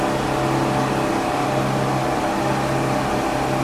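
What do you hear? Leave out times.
New York City subway station ambience: a steady mechanical hum with several held low tones over a noisy background, from trains and station machinery.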